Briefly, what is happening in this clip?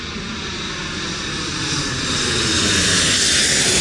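A jet aircraft passing over.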